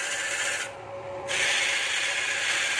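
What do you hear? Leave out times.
Hand-held turning tool cutting a large spinning wooden stool blank on a belt-driven wood lathe: a steady rasping scrape, broken by several short pauses as the tool is lifted off the wood, with a steady hum from the lathe underneath.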